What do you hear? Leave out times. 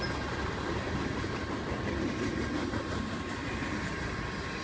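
Freight cars of a BNSF manifest train rolling past close by: steel wheels clattering over the rails, with occasional sharp knocks and a steady high ringing tone underneath.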